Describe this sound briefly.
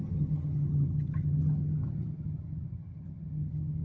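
Nissan 350Z's 3.5-litre V6 running through a new Tomei aftermarket exhaust: it idles steadily.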